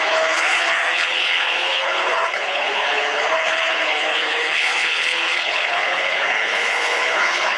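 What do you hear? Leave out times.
Several touring-car racing engines running hard, an Audi RS3 and a VW Golf among them. Their pitch climbs and drops back again and again as they accelerate and pass.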